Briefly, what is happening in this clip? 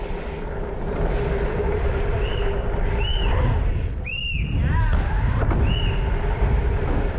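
Wind rush and rolling noise from a mountain bike riding the course.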